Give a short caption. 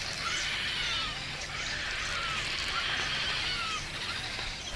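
Painted stork chicks begging at the nest as a parent feeds them water: many rapid, overlapping, high arching cries.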